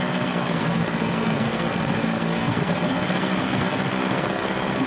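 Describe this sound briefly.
Evinrude 35 hp two-stroke outboard running with its cowling off.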